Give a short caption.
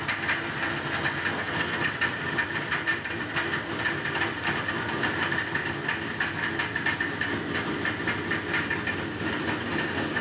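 Two-stroke engines of two vintage Arctic Cat snowmobiles, a 1976 Pantera 500 free-air and a 1975 Panther 440 fan-cooled, idling together, running steadily with a rapid, uneven popping.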